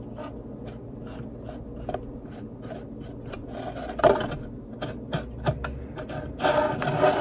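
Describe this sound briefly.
A paintbrush and hands working a cut plastic-bottle planter: scattered light taps, clicks and scrapes of the brush and the plastic strips.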